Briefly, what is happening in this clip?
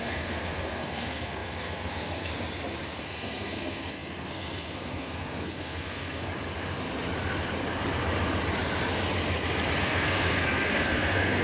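Diesel freight locomotive's horn sounding for the grade crossing.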